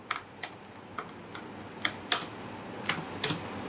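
Typing on a computer keyboard: separate key clicks at an uneven pace, with short pauses between them.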